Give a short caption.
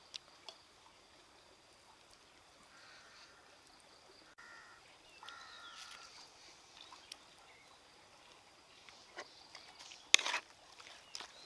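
Crows cawing a few times over quiet open-air background with a faint steady high whine.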